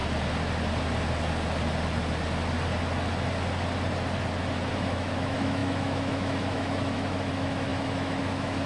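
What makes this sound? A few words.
diesel engine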